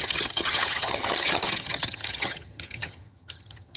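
Foil wrapper of a baseball card pack crinkling as it is peeled apart and torn open, dense and continuous for about two and a half seconds. It then drops away to a few faint clicks as the stack of cards is slid out.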